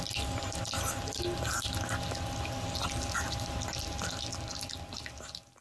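Long-haired chihuahua faintly chewing a homemade sweet pumpkin milk chew: soft, irregular crunching and clicking bites that cut off suddenly near the end.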